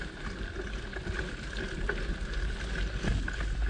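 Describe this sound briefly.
Mountain bike riding along a dirt trail: a steady low rumble of wind and tyre noise on the microphone.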